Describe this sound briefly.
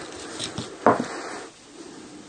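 Heavyweight plastic-head mallet striking a steel hole punch through a leather collar strap: sharp knocks in four groups, a few strikes per hole, with faint rustling of the punch and strap being moved between groups.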